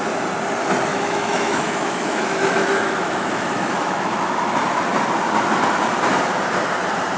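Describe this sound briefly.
Steady road and wind noise of a moving car, heard from inside it, rising and falling a little with speed.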